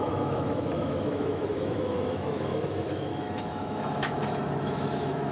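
Steady hum and whir of the International Space Station's cabin ventilation fans and equipment, a constant machine drone with several held tones. A few faint clicks sound through it in the middle.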